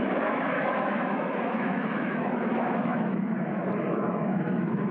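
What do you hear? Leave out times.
Polish Air Force MiG-29 fighter's twin RD-33 turbofan jet engines, loud and continuous as the jet manoeuvres overhead, its tone slowly sweeping up and down as it passes.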